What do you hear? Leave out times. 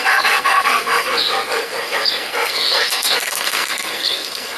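Dog panting in short, repeated breaths, over a faint steady high whine.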